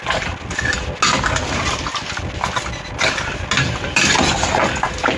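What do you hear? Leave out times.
Slotted metal spoon stirring a thick meat stew in a large metal pot, scraping and clinking irregularly against the pot's side.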